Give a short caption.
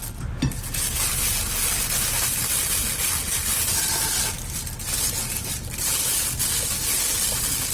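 Thin plastic food-prep gloves crinkling and rustling, with soft squishing, as hands stuff fried tofu puffs with a shredded vegetable filling, over a steady faint hiss.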